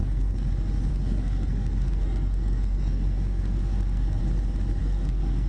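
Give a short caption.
Jet airliner cabin noise in flight: a steady low rumble of engines and rushing air, with a faint steady hum above it.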